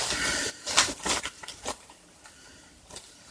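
Pokémon trading cards being handled: faint rustling, then a few light taps and scrapes, dying away about halfway through.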